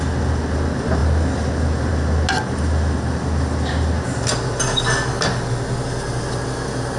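Metal kitchen utensils clinking: a few sharp, brief clinks, the loudest about four and five seconds in, over a steady low rumble.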